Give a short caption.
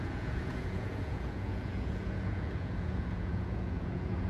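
City street ambience: steady road traffic noise with people's voices in the background.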